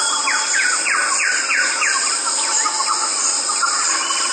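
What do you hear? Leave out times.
Tropical forest ambience.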